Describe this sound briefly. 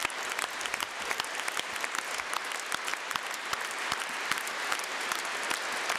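Audience applauding.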